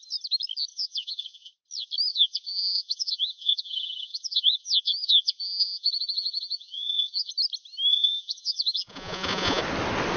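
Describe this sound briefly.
Small birds chirping and twittering in quick, high calls.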